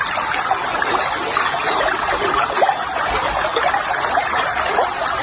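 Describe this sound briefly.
Shallow creek running over a riffled bed: a steady babble of flowing water with small splashes throughout.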